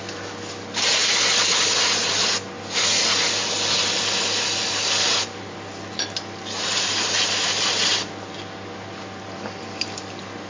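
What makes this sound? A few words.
spray can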